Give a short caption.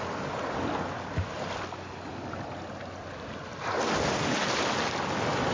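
Gentle sea surf.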